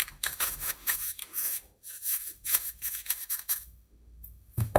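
Box-cutter blade scraping the granular black filter media (charcoal and beads) inside a cut-open Barrier Standard 204 plastic water-filter cartridge: a run of short scratching strokes, pausing briefly about two seconds in and stopping near four seconds.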